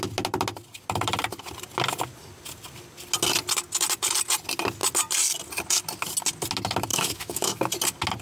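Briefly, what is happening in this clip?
Steel trowels and a level scraping across and tapping on packed deck mud (sand-and-cement shower-floor bed), heard as a string of short scrapes and clicks, with metal tools clinking.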